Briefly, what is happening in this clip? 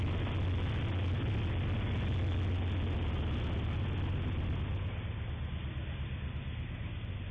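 Diesel freight locomotive passing close by, its engine running loud with a heavy low hum over the rush of the moving train.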